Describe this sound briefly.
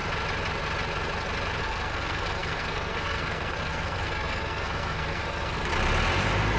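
Tractor engine running steadily.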